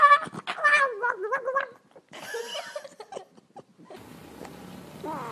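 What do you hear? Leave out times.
A dog vocalizing in a run of drawn-out whines and howl-like calls, some held steady and some wavering up and down, with short gaps between them.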